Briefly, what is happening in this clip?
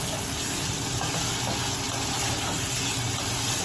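Spiced chicken cubes frying in oil in a pot, sizzling steadily as a wooden spoon stirs them, with a few light taps of the spoon against the pot.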